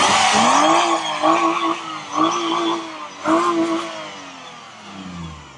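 Toyota Mark II JZX90's engine, a freshly installed contract engine, being revved while the car stands still: a sharp rise in revs, several quick blips about a second apart, then the revs falling away and the sound fading near the end.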